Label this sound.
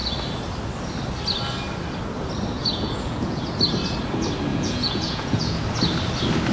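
bird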